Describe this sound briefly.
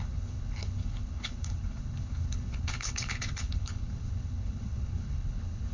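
Small sharp clicks and ticks from a nail polish bottle being handled and its cap twisted off.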